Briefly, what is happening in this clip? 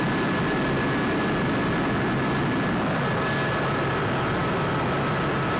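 Helicopter in flight, heard from inside the cabin: a steady high turbine whine over dense, loud engine and rotor noise.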